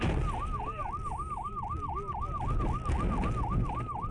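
Fast yelp siren warbling up and down about five times a second, over low road and engine rumble. A short noisy burst breaks in just after the start.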